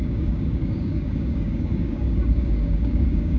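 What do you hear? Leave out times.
Cabin noise of a Boeing 737-800 rolling along the runway after landing.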